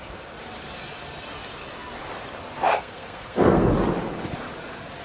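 Bowling ball striking the rack of pins: one sudden crash of pins scattering just before two-thirds of the way through, fading over about a second, with a sharp click just before it. The shot is a strike.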